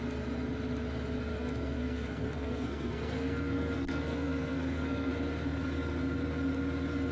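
Kioti RX7320 tractor's diesel engine running steadily under load while pulling a disc-chisel plow, a constant hum with a higher whine over it, rising slightly in pitch about three seconds in.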